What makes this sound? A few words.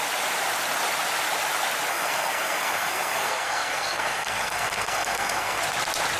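stream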